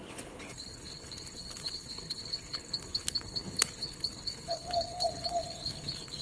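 Crickets chirping in a steady, fast, high trill that starts about half a second in, with a few sharp crackles from a small campfire. A second, lower trill joins briefly about four and a half seconds in.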